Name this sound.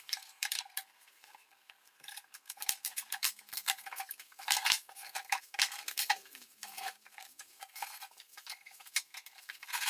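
handsaw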